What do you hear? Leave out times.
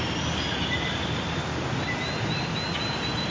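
Songbirds calling.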